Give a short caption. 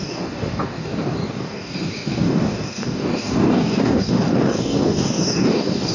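A vehicle passing close by.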